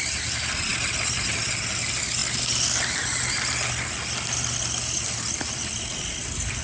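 Small electric motor of a toy radio-controlled monster truck running with a steady high whine as the truck drives over grass.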